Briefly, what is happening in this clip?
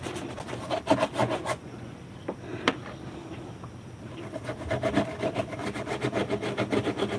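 Quick, faint rubbing strokes on wood, repeated back and forth in two runs.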